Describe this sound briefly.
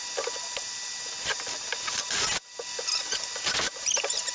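Crinkling and rustling of kraft-paper-faced fiberglass insulation batts as they are unrolled and pressed in between floor joists, with many small clicks and taps throughout.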